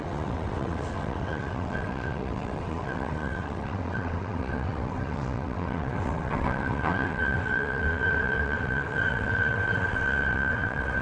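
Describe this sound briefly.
Rotterdam metro train running along its track, heard from inside the carriage as a steady loud rumble.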